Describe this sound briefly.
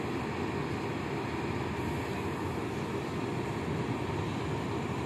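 Diesel engine of a large double-decker coach running as it moves off at low speed, a steady low rumble.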